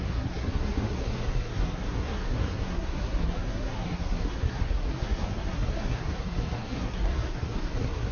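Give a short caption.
Steady white noise serving as the masking track of a subliminal audio file: a constant, unchanging hiss, heavier in the low end.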